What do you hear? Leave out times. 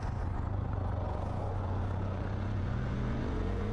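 Motorcycle engine running under a steady rush of wind noise.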